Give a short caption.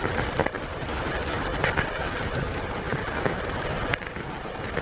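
Heavy rain on a car's roof and windshield, heard from inside the moving car: a steady rush of noise over the car's road noise, with scattered sharp taps.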